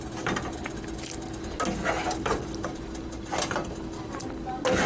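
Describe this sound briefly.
Wooden spoon stirring cooked lentils in a tomato broth in a frying pan.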